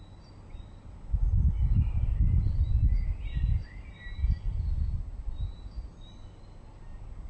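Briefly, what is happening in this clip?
Small birds chirping and singing in short phrases.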